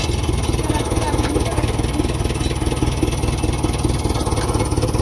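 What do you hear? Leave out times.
Diesel engine of a JCB 3DX backhoe loader running steadily with an even, fast low throb, not revving.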